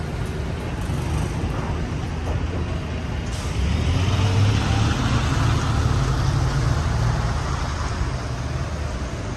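Street traffic with a heavy road vehicle passing. A sudden hiss starts just before three and a half seconds in, then a low engine rumble swells and fades away toward the end.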